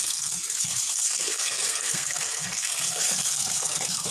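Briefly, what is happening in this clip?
Tap water running steadily in a steady stream.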